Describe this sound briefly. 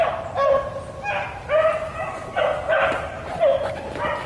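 A pack of beagles baying on a rabbit's trail, several hounds' voices overlapping in full cry.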